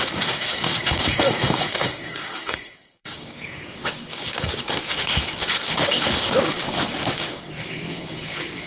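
Sharp slaps and knocks of hands and forearms striking arms and bodies, with bare feet scuffing on a dirt path, as two silat fighters trade blows. Short grunts come from the fighters, over a steady high insect buzz. The sound breaks off briefly about two and a half seconds in.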